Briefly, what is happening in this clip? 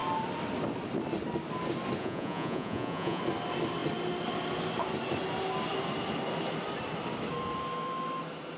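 EMU700 electric multiple unit pulling out and accelerating: traction motor whine gliding in pitch over steady wheel and rail noise.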